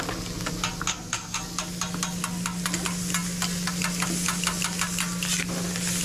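Metal spatulas clicking rapidly on a hot griddle, about five or six strikes a second, over a steady low hum. Food sizzles on the griddle, louder toward the end.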